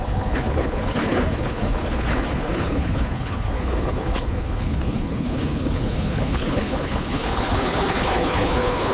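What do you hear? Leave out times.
Wind rushing over an action camera's microphone at riding speed, with a snowboard's edge scraping over packed snow in a series of turns. A faint steady hum sits underneath.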